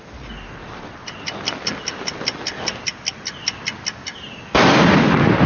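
Even clock-like ticking, about five ticks a second, for about three seconds. About four seconds in, a sutli bomb (jute-string firecracker) goes off with a loud bang and sets a bag of petrol alight, and a noisy rush follows and fades.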